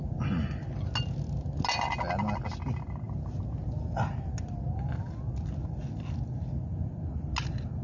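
A metal pot lid and spoon clinking against a cooking pot as food is scooped out. There is a sharp metallic clatter with a brief ring about one and a half seconds in and another sharp clink near the end, over a steady low rumble.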